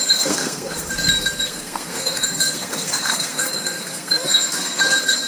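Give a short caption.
A small dog bell on a bird dog's collar jingling on and off, over rustling and steps through dry brush.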